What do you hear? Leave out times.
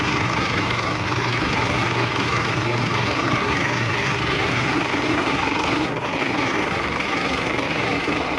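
Cinemeccanica 35/70mm film projector running 70mm film, a steady mechanical clatter that dips briefly a few times.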